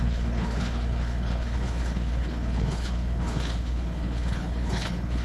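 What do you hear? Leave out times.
Bobcat CT2025 compact tractor's diesel engine running steadily under load while it drags a box blade through dirt.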